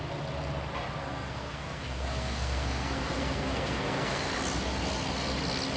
大福村, Hsiao Liouciou Island - In the temple square
In the temple square, Birds singing, Traffic Sound
Zoom H2n MS +XY
Liuqiu Township, Pingtung County, Taiwan